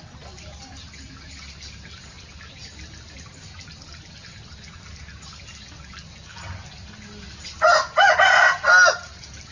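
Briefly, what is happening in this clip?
Steady sound of running water.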